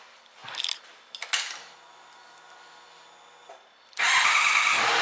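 A 2016 Honda CBR650FA's ignition is switched on with the key: a couple of small clicks, then a faint steady hum. About four seconds in, its 649 cc inline-four starts with a sudden rise in loudness and keeps running steadily.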